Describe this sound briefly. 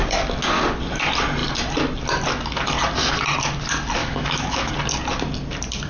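Close-up eating noises.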